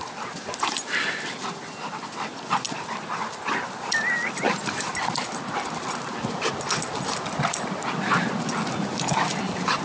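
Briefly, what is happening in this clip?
Two dogs play-wrestling on grass: scattered scuffles and taps from their bodies and feet, with faint dog sounds mixed in.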